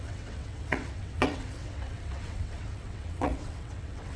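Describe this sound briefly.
Wooden spatula knocking and scraping against a nonstick frying pan while turning chicken pieces in a sticky honey glaze.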